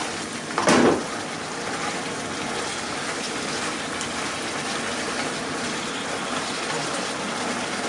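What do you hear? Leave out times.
Chicken and bamboo shoots in a tomato sauce sizzling and bubbling steadily in a frying pan while being stirred.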